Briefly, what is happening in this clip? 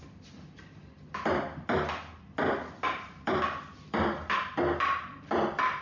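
A table tennis ball hitting rubber-faced paddles and a wooden dining-table top.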